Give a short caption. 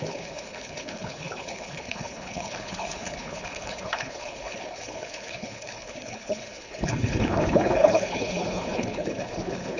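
Scuba regulator exhalation bubbles.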